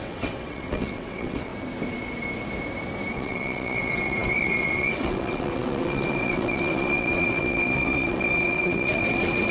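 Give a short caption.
Blue JR Nanao Line local electric train pulling into the station: its wheels click over rail joints.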